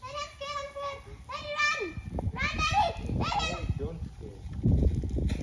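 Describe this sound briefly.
Children's high-pitched voices calling out in several short bursts, with low rumbling noise in between.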